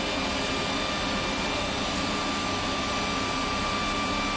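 Steady running noise heard inside a vehicle's cabin: a low hum with a constant high whine over it.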